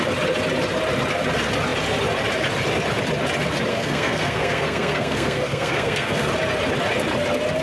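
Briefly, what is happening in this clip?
John Deere 5210 tractor's three-cylinder diesel engine running steadily under load, driving a rotavator through dry soil.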